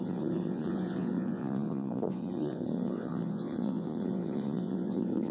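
A vehicle engine running steadily at low speed, a constant low hum.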